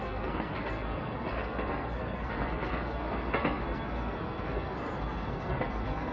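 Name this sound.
train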